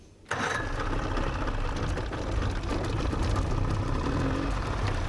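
Small tiller-steered outboard motor starting up about half a second in, catching at once and then running steadily at idle with a low rumble.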